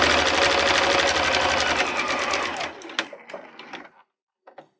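Electric sewing machine stitching a straight seam along a folded cotton hem, the motor's steady hum under a fast, even run of needle strokes. It stops about three seconds in, followed by a few light clicks.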